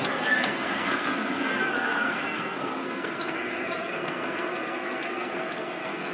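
O gauge model container train rolling along its track with a steady rumble and clatter of wheels. A faint high tone slides lower about one and a half seconds in, and small high squeaks come around three and a half seconds in.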